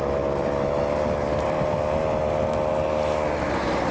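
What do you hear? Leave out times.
The 134cc two-stroke engine of a tracked ski-propulsion unit running under load as it pushes a skier through deep, heavy snow. Its note holds steady.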